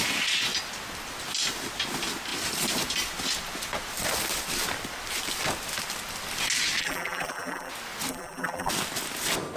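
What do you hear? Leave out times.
Footsteps and rustling in dry leaves and gravel, with scattered knocks and clicks from handling things.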